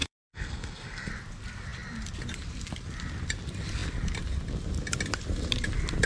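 Open wood fire burning under a large pan: a steady low rumble of flames with many sharp crackles and pops from the burning wood. The sound drops out completely for a moment just under half a second in.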